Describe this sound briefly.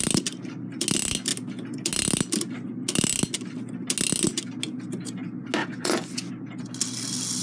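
A Takeda octagon clock movement's mainspring being wound with a brass key.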